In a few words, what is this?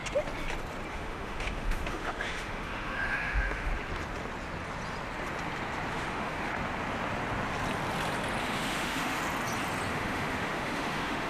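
street traffic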